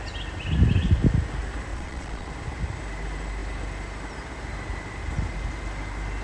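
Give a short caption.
Greater Anglia Class 720 Aventra electric multiple unit drawing slowly into the station: a steady low rumble with a faint, steady high whine.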